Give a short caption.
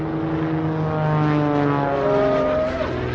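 Propeller engine of a single-engine aerobatic plane running hard overhead.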